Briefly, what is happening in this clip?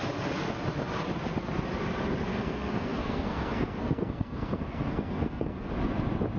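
Airbus A330's twin jet engines at takeoff power as the airliner climbs out overhead.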